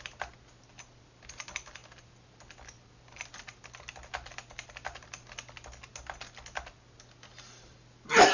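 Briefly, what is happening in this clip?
Typing on a Key Tronic Ergoforce KT2001 rubber-dome keyboard: an irregular, quick run of key clicks.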